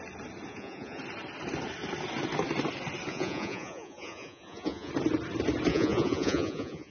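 Children's ride-on electric toy car driving up on the road, its plastic wheels rumbling unevenly. The noise grows louder as it arrives and cuts off just before the end.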